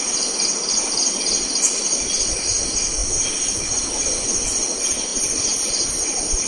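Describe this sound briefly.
Crickets chirping in a steady high trill, with pulsing chirps over it and a few faint clicks.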